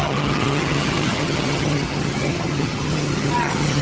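Steady street traffic noise with motorbikes and scooters passing, played back through a Zoom screen share, with faint snatches of voices.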